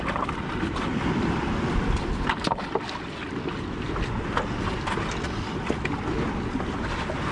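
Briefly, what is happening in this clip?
Gusty wind buffeting the microphone over the wash of surf on a rocky shore, with scattered knocks and clicks.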